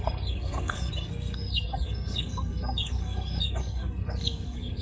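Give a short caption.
Chickens clucking repeatedly, with many short high chirps throughout, over a steady low hum.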